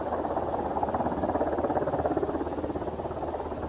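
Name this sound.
jet engine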